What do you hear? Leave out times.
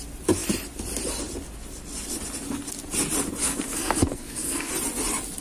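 Hands handling a striped crocheted zip pouch: its ridged yarn fabric and zipper rustle and rasp in irregular strokes.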